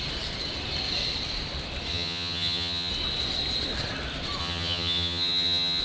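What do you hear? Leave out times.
Outdoor forest ambience: distant birds give thin, high whistled notes, held and stepping.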